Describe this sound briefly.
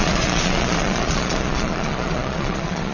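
Engine and road noise heard from inside a large vehicle's cab cruising at highway speed.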